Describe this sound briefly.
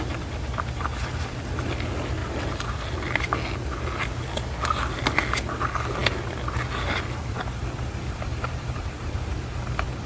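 A spatula stirring UV resin and fine glitter in a small plastic mixing cup: irregular light scraping and ticking against the cup, over a low steady hum.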